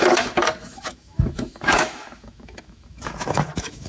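Handling noise from plastic toy figures and props being moved about: scattered clicks and knocks, with two sharper knocks about one and a half and two seconds in.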